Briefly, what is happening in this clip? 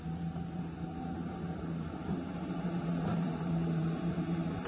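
Hydraulic pump of a radio-controlled CAT 336 excavator model running with a steady hum, swelling and easing as the boom and bucket are worked. A few short clicks and knocks come through as the bucket digs into the soil.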